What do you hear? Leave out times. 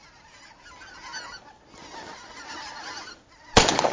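A flock of geese honking overhead.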